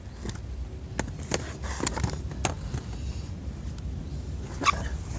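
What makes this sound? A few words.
inline skates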